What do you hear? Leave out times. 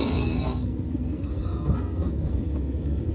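A sleeping man snoring.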